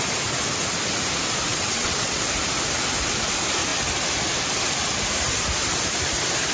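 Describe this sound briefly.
Steady rush of water from a cascading waterfall falling over rock ledges into a pool.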